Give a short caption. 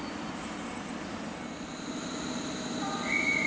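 PKP InterCity electric locomotive and passenger coaches pulling into the platform, growing steadily louder.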